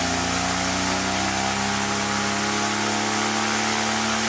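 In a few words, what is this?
aircraft engine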